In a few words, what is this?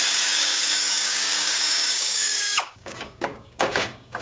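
air ratchet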